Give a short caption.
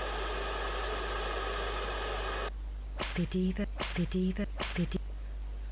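Hot-air heat gun running on low.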